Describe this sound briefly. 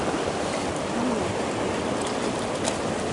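Steady rush of flowing stream water, with a few faint clicks scattered through.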